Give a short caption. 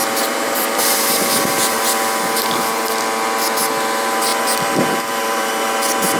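Aerosol spray paint can hissing in several bursts as black paint is sprayed onto a metal differential cover. A steady hum runs underneath.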